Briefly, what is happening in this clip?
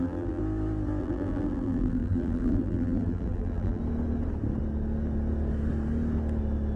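Can-Am Outlander XMR 1000 ATV's V-twin engine running as it rides.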